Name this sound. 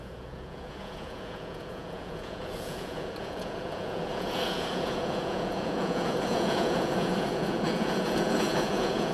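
subway train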